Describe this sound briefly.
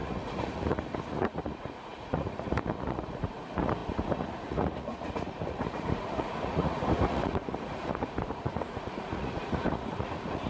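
Train running on the track at speed.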